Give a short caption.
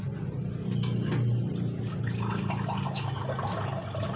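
Spoons clinking and scraping on dinner plates as a family eats, over a steady low hum.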